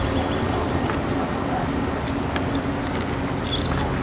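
Railway level crossing warning equipment sounding with the barriers down and the red light lit: a run of short, sharp clicks over a steady low hum. A short falling bird chirp comes near the end.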